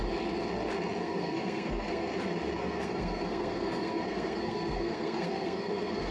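Hose-fed gas torch burning steadily against a copper water line, heating the old solder joint until the copper changes colour.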